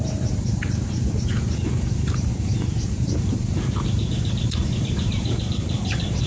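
Outdoor insect chorus: a steady high buzz, joined about three and a half seconds in by a fast pulsing trill. There is one sharp click about four and a half seconds in, over a low rumble.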